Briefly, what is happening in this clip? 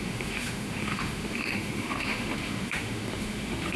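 A person chewing sushi rolls with the mouth closed: soft, wet mouth clicks scattered throughout.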